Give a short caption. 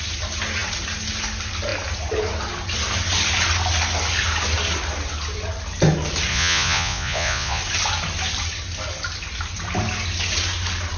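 Running water pouring over a soapy small dog and splashing onto a tiled floor as its coat is rinsed.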